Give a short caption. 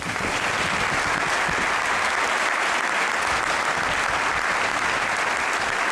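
Audience applauding.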